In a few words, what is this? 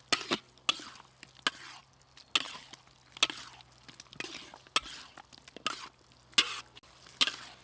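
wok spatula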